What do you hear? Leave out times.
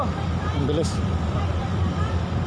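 Ferry's engines running with a steady low drone while the ship comes in to dock.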